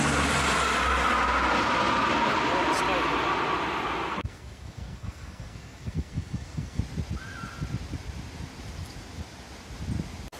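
Strong wind buffeting the microphone, loud for about five seconds and cutting off abruptly. Then quieter, irregular gusts thump against the microphone, with one short higher sound near the middle.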